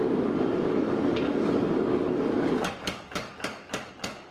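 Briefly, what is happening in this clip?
A 50 lb Little Giant power hammer forging a hot knife blank: runs of rapid, evenly spaced blows of the ram on the steel, with stretches of steady machine noise between runs.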